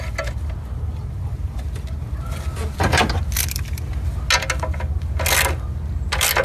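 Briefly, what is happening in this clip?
Plastic engine cover of a Kia Optima being set back in place by hand, with scattered light clicks and taps, over a faint steady low hum.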